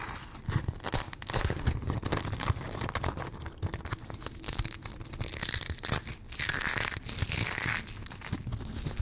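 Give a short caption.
Crispy dried soap slices crumbled and crushed between the fingers: dense, irregular crackling and crunching that comes in handfuls.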